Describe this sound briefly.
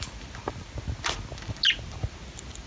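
Male budgerigar chattering.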